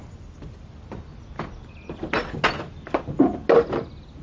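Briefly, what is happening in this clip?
Footsteps on concrete steps mixed with knocks and thunks from a plastic crate and bucket being carried and set down.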